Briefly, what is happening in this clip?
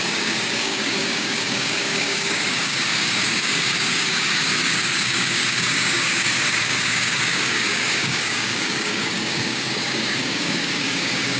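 N-scale model shinkansen trains running on Kato Unitrack: a steady hissing whir of small motors and wheels on the rails, gently swelling and fading as the trains come and go.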